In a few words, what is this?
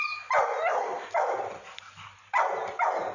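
dog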